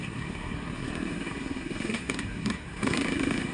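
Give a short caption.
Honda sport quad's single-cylinder four-stroke engine running along a trail.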